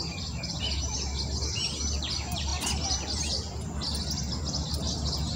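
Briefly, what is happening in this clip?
Many small birds chirping and calling over a steady high-pitched insect drone.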